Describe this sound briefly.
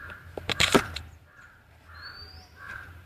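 Birds calling.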